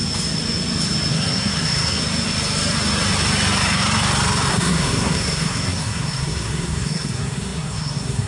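Outdoor ambience: an insect's steady high-pitched trill, breaking into short pulses in the later part, over a low constant rumble. A broad rushing sound swells up and fades away around four seconds in.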